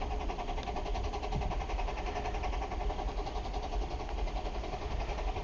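Oil-fired 15-inch gauge miniature steam locomotive running, its exhaust beating in a fast, even rhythm over a low rumble.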